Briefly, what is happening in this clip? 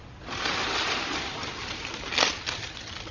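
Dry leaves and twigs rustling and crunching as handfuls are stuffed into the firebox of a homemade steel wood stove.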